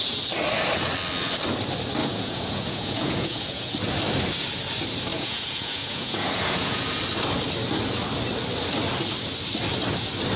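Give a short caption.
An automatic elastic cutting and attaching unit working on an overlock sewing machine. Its pneumatic air cylinders give repeated bursts of air hiss over the running overlock and cutting mechanism.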